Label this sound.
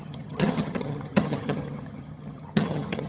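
fireworks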